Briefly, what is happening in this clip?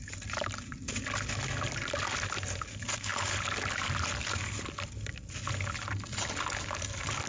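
Hands crumbling chunks of wet white sand into a tub of water: gritty crackling of the breaking sand mixed with sloshing and trickling as grains and water fall back in, with a couple of brief lulls.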